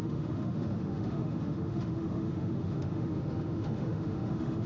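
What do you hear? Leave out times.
Boeing 777-200 twin-jet engines heard from inside the cabin during the climb after take-off: a loud, steady roar with a low hum and a faint steady whine above it.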